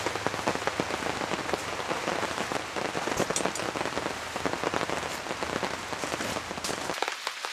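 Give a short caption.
Steady rain falling: an even hiss dense with the taps of individual drops hitting surfaces.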